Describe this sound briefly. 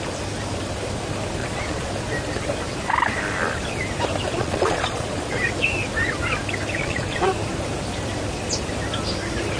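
Waterbirds calling at a wetland.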